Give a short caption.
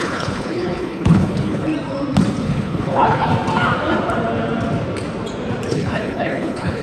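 Indoor volleyball being played in a large hall: several sharp hits of the ball, with players' short shouts and calls in between, all carrying a hall echo.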